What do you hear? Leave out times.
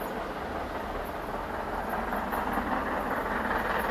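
BR Standard Class 7MT 4-6-2 steam locomotive 70000 'Britannia' approaching with its train, a steady rumbling train noise that grows slowly louder as it comes closer.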